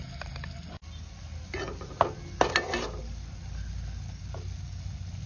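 Steel spoon stirring and scraping masala paste frying in hot oil in a non-stick kadai, over a steady sizzle. A cluster of sharp scrapes and clinks of the spoon against the pan comes about one and a half to two and a half seconds in.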